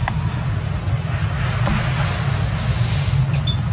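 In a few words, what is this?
insect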